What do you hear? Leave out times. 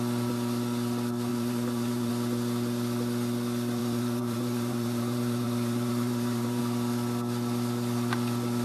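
Strauch Mad Batt'r electric drum carder running steadily at reduced speed, its motor giving an even hum, while short dog hair is fed in by hand.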